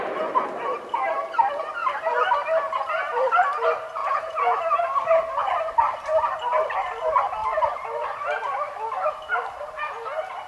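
A pack of beagles baying in full cry on a rabbit, many hound voices overlapping without a break. A gunshot's echo is dying away at the very start.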